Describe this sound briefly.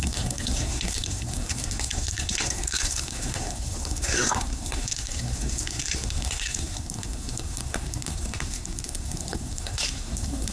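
Small wood fire crackling, with scattered sharp snaps and pops over a steady low rumble.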